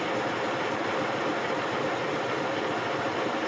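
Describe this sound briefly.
5-inch gauge GWR 14XX live-steam model locomotive running steadily on a bench rolling road, its wheels turning on the rollers; it runs very smoothly, with all its wheel flanges bearing on the rollers.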